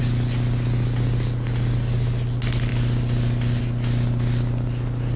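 Aerosol can of sealer spraying onto a set of stained reproduction antlers, a steady hiss with one light click near the middle, over a low steady hum.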